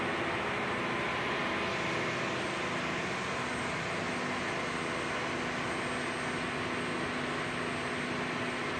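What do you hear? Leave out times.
Mitsubishi S12R-MPTA V12 turbocharged marine diesel engine running steadily on a test run after a complete overhaul, heard close up in the engine room.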